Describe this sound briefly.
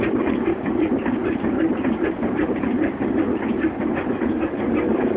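Erie Engine Works Class D 10 x 12 horizontal stationary steam engine running, its exhaust beating in a steady, rapid rhythm over a continuous hiss of escaping steam.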